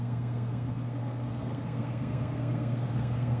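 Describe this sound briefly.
Air handler's blower fan running with a steady low hum and a rush of air, switched on by the thermostat's fan-on-continuously setting.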